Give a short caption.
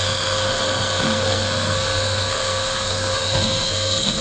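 Five-axis CNC machine's high-speed spindle whining steadily as it mills a contoured block.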